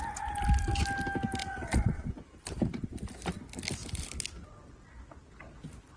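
A rooster crowing once, a single long call of about two seconds at the start, followed by light clicks and knocks of meat being handled in a metal pot.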